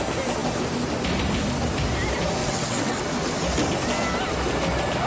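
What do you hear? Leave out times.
An engine droning steadily and loudly throughout, with a constant low hum.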